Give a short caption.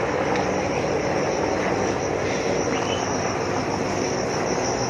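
Helicopter overhead: a steady rotor and engine drone with a low hum, and insects chirring steadily behind it.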